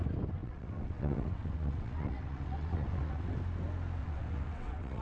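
Speedboat engine running at a low, steady idle while the boat docks, cutting out about four and a half seconds in. Voices over it.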